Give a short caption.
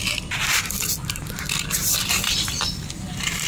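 Scattered light clicks and scrapes of plastic toy vehicles being moved about, with a few faint bird chirps.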